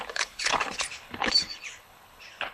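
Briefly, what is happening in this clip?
Clicks, knocks and rustling from a stalker handling a scoped bolt-action rifle on shooting sticks while taking aim.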